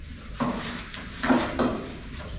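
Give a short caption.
Thin wooden rolling pins clacking and knocking on round wooden boards as tiri flatbread dough is rolled out, in irregular short clatters.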